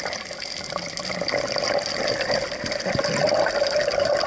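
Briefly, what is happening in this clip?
Muffled underwater water noise heard through an action camera's waterproof housing.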